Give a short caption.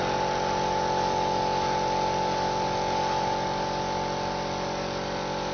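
Air compressor running steadily, feeding a gravity-feed paint spray gun whose compressed-air spray adds a constant hiss.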